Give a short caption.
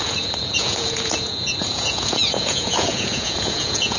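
A steady high insect trill runs on, with scattered light taps and rustles.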